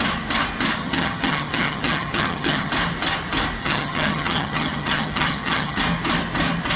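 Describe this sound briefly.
Hydraulic breaker on a JCB tracked excavator hammering rock.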